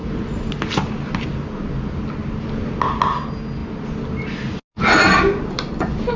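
Light clicks and clinks of kitchenware over a steady low hum, with two sharp clicks close together about three seconds in. After a brief dropout there is a short, louder burst of rushing noise.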